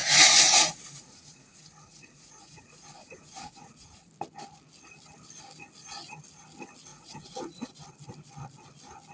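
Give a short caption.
Pestle grinding and scraping powdered noshadar (ammonium chloride) with mercury in a mortar: irregular grating strokes with a few louder scrapes and knocks.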